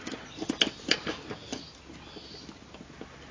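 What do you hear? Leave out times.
Scattered sharp clicks and taps of metal test probes and a small adjusting tool knocking against a CD changer's optical pickup assembly.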